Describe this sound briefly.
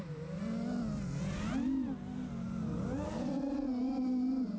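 FPV quadcopter's brushless motors whining as heard from its onboard camera, the pitch rising and falling smoothly with throttle changes.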